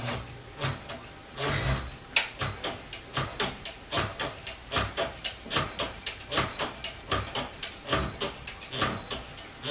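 Ithaca Mag-10 shotgun's steel recoil spring tube being hand-threaded onto its fine threads: a run of light metallic clicks and scrapes, about three a second, as the tube is turned.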